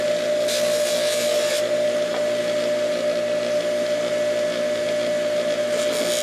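Electric bench buffer running with a steady hum, a small chrome part pressed against its spinning polishing wheel for a hissing scrub about half a second in and again near the end.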